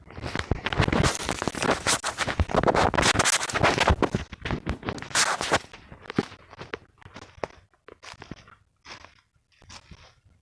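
Footsteps crunching and rustling through dry leaf litter and twigs on a forest floor: dense crackling for the first half, then only scattered snaps and crackles.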